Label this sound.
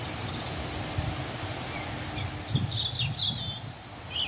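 songbirds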